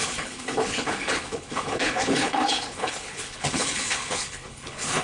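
Irregular light clicks and rustles of handling as a power cord is picked out and handled.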